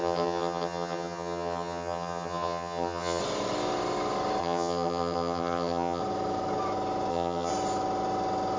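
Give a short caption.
Class 321 electric multiple unit running slowly past the platform, its traction motors giving a steady multi-toned whine with a few brief hisses.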